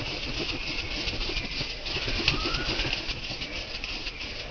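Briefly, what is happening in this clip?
Spotted dove cooing repeatedly, with flurries of wing flaps, over a steady high hiss.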